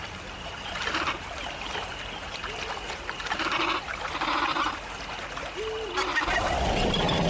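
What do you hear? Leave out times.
Sound-designed calls of small feathered raptor-like dinosaurs.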